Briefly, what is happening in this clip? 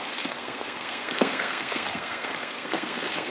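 Kittens' paws scampering and thumping on carpet as they pounce at a swishing feather wand toy, a string of irregular soft knocks and scuffs.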